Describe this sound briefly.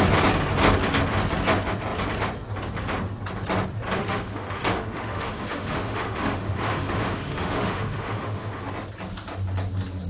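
Chairlift ride sounds.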